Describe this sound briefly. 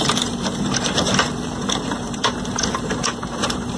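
Hand handling noise inside a TV chassis: wires rustling and small irregular clicks and taps as the power supply board is tilted up.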